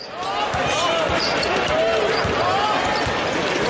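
Live NBA game sound from the court: a basketball bouncing on hardwood and sneakers squeaking, over arena crowd noise, rising in over the first second.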